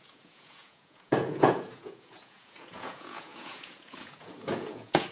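Brown paper shopping bag rustling and crinkling in irregular bursts as a toddler rummages in it, with a sharp knock a little before the end.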